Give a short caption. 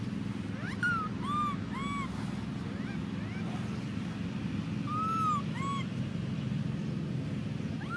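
Baby macaque giving a string of short, high, arching coo calls, about seven in all.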